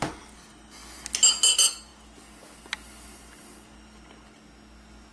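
Metal cutlery clinking against a dish: a sharp knock just after the start, a quick run of ringing clinks about a second in, the loudest part, and one more light tick around two and a half seconds in.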